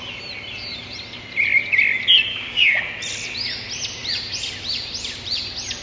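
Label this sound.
birds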